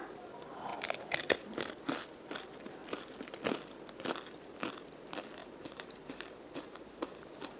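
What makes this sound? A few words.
chewing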